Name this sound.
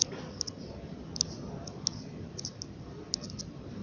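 clicks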